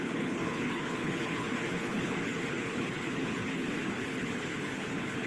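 Passenger train carriages rolling past close by, a steady rumble of steel wheels on the rails that eases slightly toward the end.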